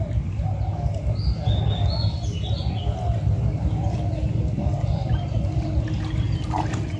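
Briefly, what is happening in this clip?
Birds calling and singing, a short call repeating steadily under higher chirping phrases.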